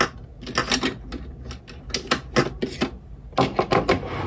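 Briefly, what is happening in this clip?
Small hard plastic makeup containers clicking and clattering as they are picked up, sorted through and set down.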